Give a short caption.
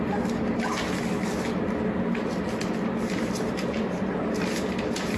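Young puppies moving about on newspaper: soft paper rustling and crinkling with scattered light ticks, over a steady low hum.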